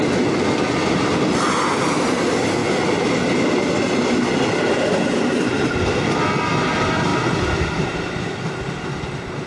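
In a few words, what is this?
train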